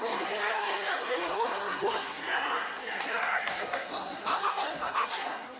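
Many voices shouting and talking over one another from spectators around an MMA cage during a fight, in a large hall.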